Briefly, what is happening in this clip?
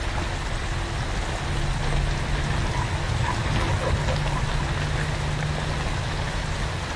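Steady rain falling, a fine even patter.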